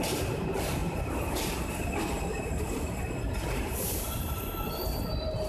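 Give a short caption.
New York City subway train pulling into the station alongside the platform: a steady loud rumble of steel wheels on rail, with regular clacks over rail joints and a thin squeal.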